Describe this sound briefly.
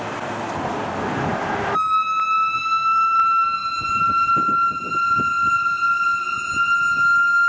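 Fire trucks responding with sirens.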